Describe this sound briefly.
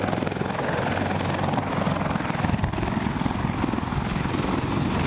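Sikorsky CH-53E Super Stallion heavy-lift helicopter's rotors and turbine engines running steadily in flight while it carries an M777 howitzer as a sling load.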